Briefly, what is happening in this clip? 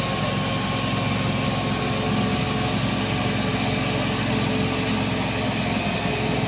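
Diesel engine of a JCB tracked excavator running under load as it works its arm over a dump truck.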